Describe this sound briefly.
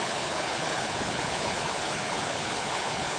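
Glacier-fed mountain river rushing over a boulder-strewn bed: a steady, even hiss of white water.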